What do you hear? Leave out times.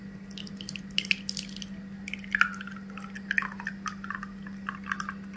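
Thick blended herbal liquid pouring from a blender jar into a small glass bowl.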